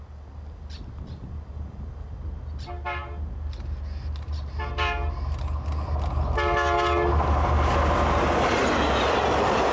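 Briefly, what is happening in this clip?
Pennsylvania Railroad EMD E8 diesel locomotives approaching with a building engine rumble, the air horn sounding three blasts, the third a little longer.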